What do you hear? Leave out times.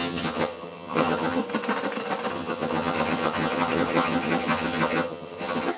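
A carrot being grated on a plastic hand grater into a pot.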